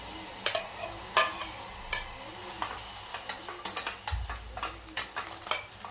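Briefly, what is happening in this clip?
Chopped tomatoes sizzling in oil in a small nonstick camping pot.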